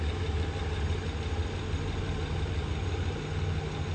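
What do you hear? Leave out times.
Diesel locomotive engine running with a steady low drone while the train moves slowly through the yard; a faint high whine comes and goes above it.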